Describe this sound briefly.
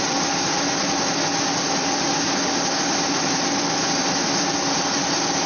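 Heavy-duty vertical turret lathe running and cutting a large metal workpiece on its rotating table, throwing off curled chips: a loud, steady machine noise with a constant whine.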